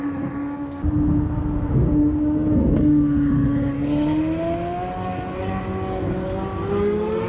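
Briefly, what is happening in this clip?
Ferrari sports car engines revving hard and accelerating in several passes, each rising and falling in pitch.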